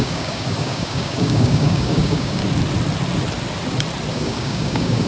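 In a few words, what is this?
thunderstorm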